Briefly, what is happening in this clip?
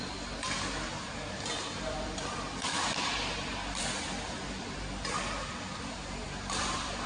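Badminton rackets hitting a shuttlecock during a rally.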